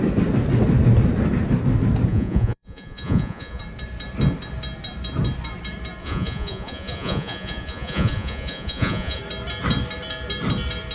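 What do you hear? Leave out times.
Passenger coaches of a steam-hauled train rolling past close by: a loud, steady rumble with the wheels clicking over the rail joints.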